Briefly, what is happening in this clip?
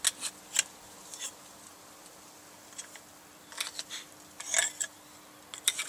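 Metal sections of the Torn.Fu.b1's original rod antenna being handled and fitted together.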